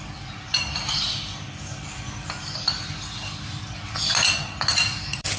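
A few light clinks, the loudest pair about four and a half seconds in, then a steady rustle as a plastic-gloved hand starts mixing dry flour in a bowl.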